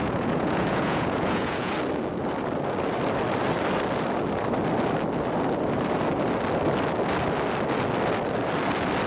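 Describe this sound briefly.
Steady wind rushing over the microphone, mixed with the road and engine noise of a moving vehicle.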